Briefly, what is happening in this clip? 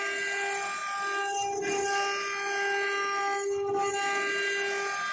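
CNC router spindle running at a steady high-pitched whine while its bit cuts into a water-cooled marble slab.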